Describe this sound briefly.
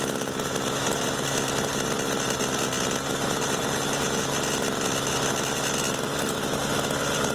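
Gas-powered string trimmer running.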